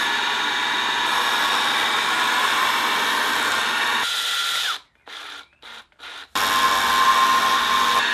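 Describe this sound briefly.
Friedrich Deckel milling machine running.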